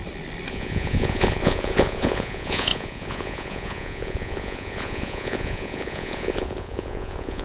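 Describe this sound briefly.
Gravel bike riding along a forest dirt track.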